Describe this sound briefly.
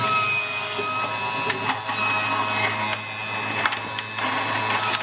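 Electric centrifugal juicer running, its motor humming steadily while celery pressed down the feed chute crunches and cracks against the spinning blade.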